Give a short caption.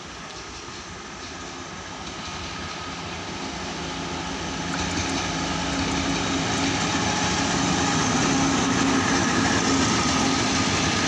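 Alsthom diesel-electric locomotive 4221, re-engined with a Caterpillar diesel, pulling a passenger train past.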